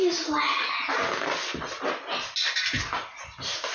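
A faint, indistinct voice with a few short knocks and rustles.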